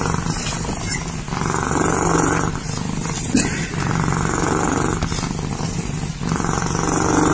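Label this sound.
cat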